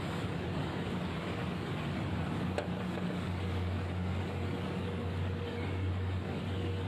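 Steady roadside traffic noise with the low hum of a running engine, and a single sharp click about two and a half seconds in.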